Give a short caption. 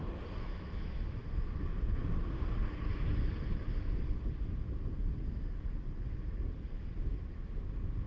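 Wind buffeting the microphone of a head-mounted action camera on a moving bicycle.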